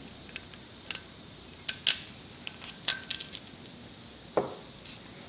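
Scattered light clicks and clinks, about half a dozen, as a used belt idler pulley and its metal bolt and keeper are handled and turned over on a wooden bench, with a duller knock near the end.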